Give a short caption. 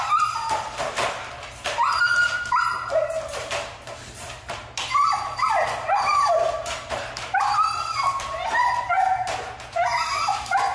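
Siberian husky shut in a wire crate, whining and yipping in repeated bursts of rising and falling calls with short pauses between them.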